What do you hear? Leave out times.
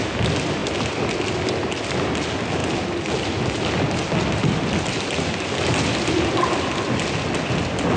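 Several skipping ropes slapping a sports hall floor as children jump, with their feet landing, overlapping into a dense, steady tapping.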